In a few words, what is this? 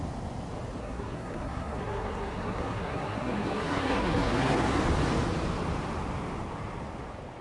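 ocean waves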